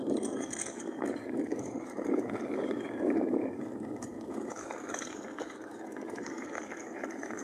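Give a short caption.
Rustling, crunching noise of someone moving along a sandy forest track, with scattered small clicks and knocks of handling on the microphone.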